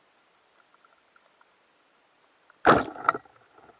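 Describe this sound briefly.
Rubber-band speargun fired underwater: one loud sudden crack as the bands release and the shaft launches.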